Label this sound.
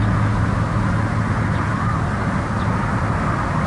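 outdoor ambience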